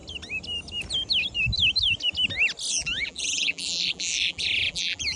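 Small caged songbird singing a rapid run of chirps and whistled notes. About two and a half seconds in it switches to louder, buzzy, scratchy notes, which stop just before the end.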